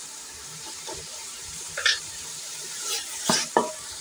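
A wooden spoon stirs chopped turnips frying in an aluminium pot, over a steady low sizzle. A few sharp scrapes and knocks of the spoon against the pot come about halfway through and near the end.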